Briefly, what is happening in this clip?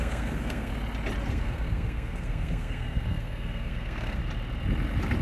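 John Deere 2850 tractor's diesel engine running steadily as it pulls an offset disc harrow through a grass field. Its note and loudness change abruptly several times as the shots change.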